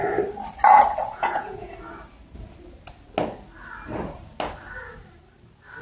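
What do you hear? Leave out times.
Scattered sharp clinks and taps of glass bangles and a steel plate as hands shape maize dough, with faint voices in the background.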